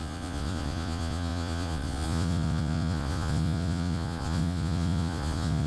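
Dynahoe 160 backhoe's engine running steadily. From about one and a half seconds in, its low note swells and fades roughly once a second as the hydraulic levers are worked.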